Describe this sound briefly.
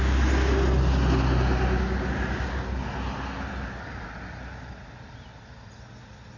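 A motor vehicle passing close by.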